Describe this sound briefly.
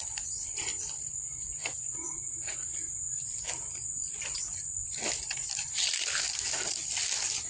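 A steady high-pitched insect drone.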